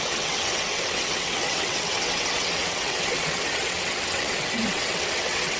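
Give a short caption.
Steady rushing of a river flowing over rocks.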